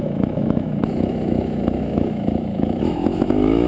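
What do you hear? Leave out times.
Trials motorcycle engine close to the microphone, revving up and down repeatedly as the throttle is worked over steep mounds and banks.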